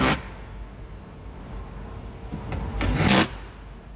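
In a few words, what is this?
impact driver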